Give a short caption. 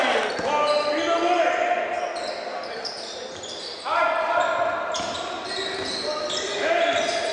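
Basketball game sound in a large sports hall: the ball bouncing and play going on, with voices.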